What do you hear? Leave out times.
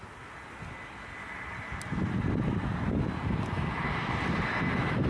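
Twin-engine jet airliners passing low on approach with landing gear down.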